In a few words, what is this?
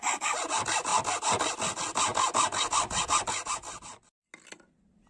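hand saw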